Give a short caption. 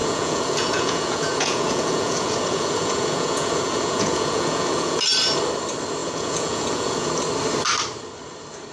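A metal spoon and ladle clink against an aluminium cooking pot a few times as the curry is stirred.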